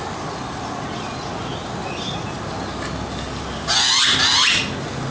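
Australian magpie swooping down, with two short harsh squawks close together about four seconds in.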